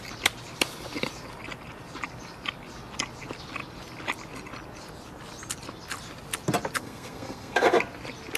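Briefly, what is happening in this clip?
Close-up chewing of dry-aged steak, with many short, sharp clicks and taps as metal tongs handle the meat on a wooden cutting board.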